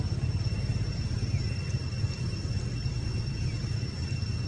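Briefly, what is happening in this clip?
Steady low rumble with a thin, steady high-pitched whine above it, and a few faint short chirps.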